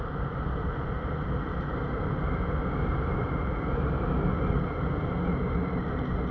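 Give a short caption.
Motorcycle engine running steadily while riding at cruising speed, mixed with road and wind noise, heard from the rider's seat.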